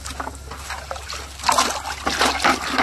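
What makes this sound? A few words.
fish splashing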